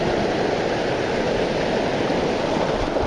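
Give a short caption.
Sea surf breaking and washing up over the sand in the shallows.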